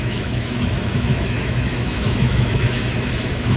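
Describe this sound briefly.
Coal hopper wagons of a passing freight train rolling by on steel rails: a steady rumble of wheels, with occasional short high-pitched clicks and squeaks from the running gear.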